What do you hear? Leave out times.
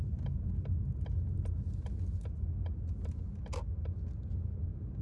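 Steady low engine and road rumble inside a moving car's cabin.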